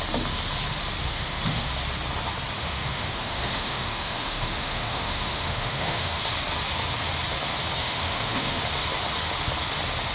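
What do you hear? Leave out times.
Batter-coated potato fries deep-frying in hot ghee: a steady sizzle and hiss of bubbling fat, with a few sharp clicks.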